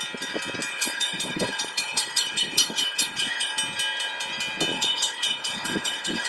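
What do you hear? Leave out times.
Railway level-crossing warning bell ringing steadily with fast, even strokes while the crossing is activated for an approaching freight train. Occasional low gusts of noise swell underneath.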